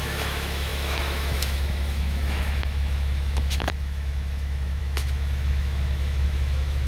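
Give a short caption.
2018 Kia Stinger's 2.0-litre turbocharged four-cylinder idling steadily, heard as a low rumble inside the cabin.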